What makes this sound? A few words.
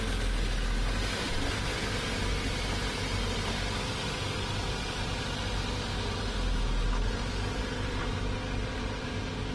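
car engine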